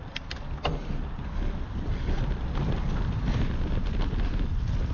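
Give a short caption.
Wind buffeting the microphone while a cyclocross bike is ridden.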